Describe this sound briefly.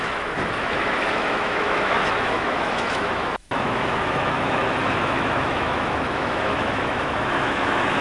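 A truck's diesel engine running steadily beneath a constant outdoor noise hiss.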